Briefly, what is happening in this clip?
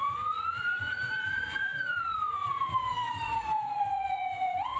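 Police pickup's siren wailing in a slow repeating cycle.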